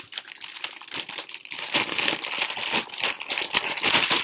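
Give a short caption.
Plastic spawn bag of mycelium-colonized rye grain crinkling and rustling as it is turned over in the hands.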